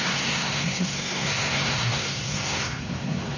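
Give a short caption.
Metal lathe running, its cutting tool taking a cut on a refrigeration compressor access valve to true its seating face: a steady harsh hiss over the motor's hum.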